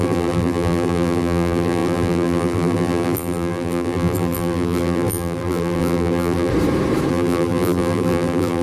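Air fryer fan running with a steady hum, and a few brief light clicks near the middle from the hand-held oil spray can being worked over the basket.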